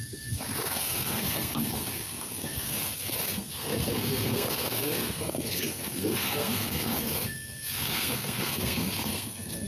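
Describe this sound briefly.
Fabric car cover rustling and scraping as it is pulled and dragged off a car.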